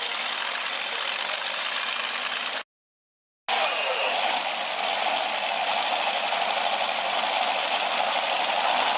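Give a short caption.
Supercharged engines of a multi-engine modified pulling tractor running loudly, the pitch wavering up and down as they are revved.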